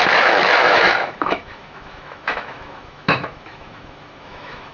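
Bamix hand blender motor whirring on its small grinder attachment as it chops fresh coriander, stopping a little over a second in. A few light knocks follow as the motor unit is lifted off and the plastic bowl is handled.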